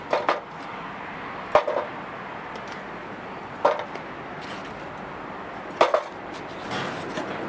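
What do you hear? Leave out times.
Metal tongs clinking and knocking against a sheet-metal tandoor and lumps of charcoal as spent coals are raked out from its base, in about a dozen irregular sharp knocks over a steady low hiss.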